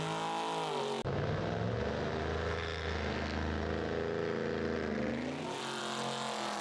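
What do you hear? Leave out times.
A car engine revving, its pitch rising and falling.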